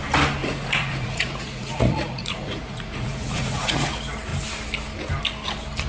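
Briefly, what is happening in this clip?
A person chewing food close to the microphone while eating spaghetti, with scattered sharp clicks.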